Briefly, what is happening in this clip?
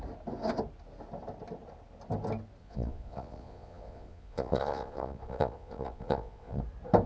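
Irregular clicks, clunks and short rattles of a rear hatch's latch mechanism and linkage being worked by hand, testing whether the latch is locked.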